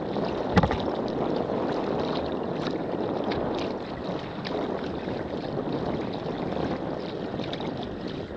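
Choppy water sloshing and splashing steadily around a kayak under sail, with scattered small slaps and one sharper slap about half a second in.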